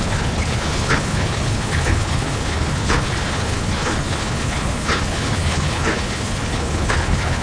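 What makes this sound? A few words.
ticking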